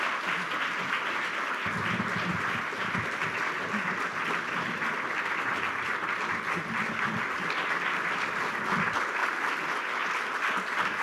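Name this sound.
applause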